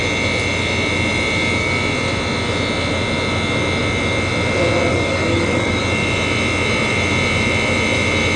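A machine running steadily: an even drone with a high, constant whine over it.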